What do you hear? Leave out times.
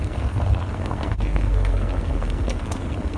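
Thick pumpkin soup simmering in a metal pot over a wood fire: a steady stream of small bubbling pops over a low rumble.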